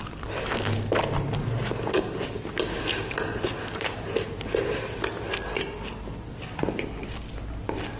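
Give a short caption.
A person eating close to the microphone: chewing and biting food, with many irregular sharp mouth clicks and short bursts of crunching and smacking.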